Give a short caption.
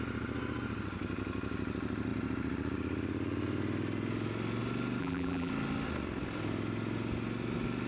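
Triumph Scrambler 1200 XC's 1200 cc parallel-twin engine running while riding through town.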